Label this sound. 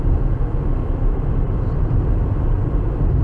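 car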